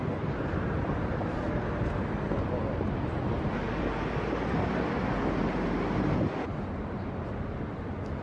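City street traffic: cars passing at an intersection, swelling to a peak about six seconds in, then dropping suddenly to a quieter, steady city hum.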